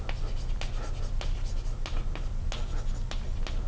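Chalk writing on a blackboard: a run of sharp chalk taps and clicks, about three a second, over a steady low room hum.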